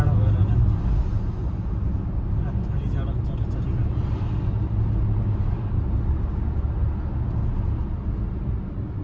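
Steady low rumble of a car's engine and road noise heard inside the cabin while driving slowly.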